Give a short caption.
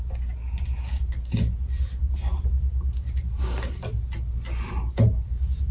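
Small clicks, rustles and scrapes of a stainless steel cable tie being pulled and worked tight around fibreglass exhaust wrap.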